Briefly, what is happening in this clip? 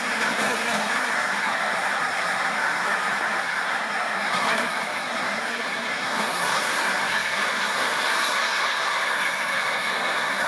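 New Holland CR9090 combine harvester running at full work, cutting wheat and unloading grain on the move, with a JCB Fastrac tractor and trailer running alongside.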